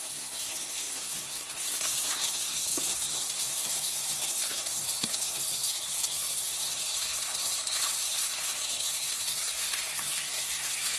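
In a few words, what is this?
water tap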